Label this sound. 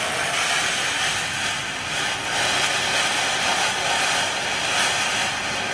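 fireworks fountain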